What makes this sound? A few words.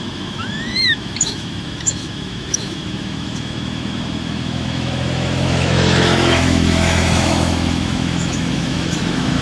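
road traffic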